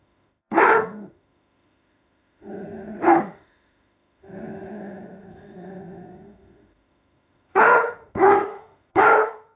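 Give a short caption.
A large Doberman pinscher barking and growling.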